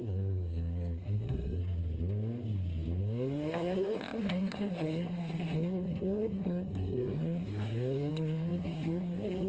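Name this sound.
race car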